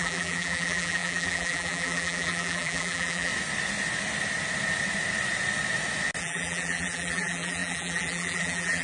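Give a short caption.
F-16 fighter's jet engine running on the ground: a steady high whine over a broad hiss.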